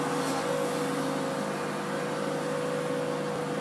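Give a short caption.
Heavy construction machinery's diesel engine running steadily at constant speed, with a steady whine above the engine hum.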